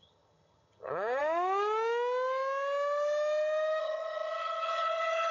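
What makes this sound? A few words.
tornado siren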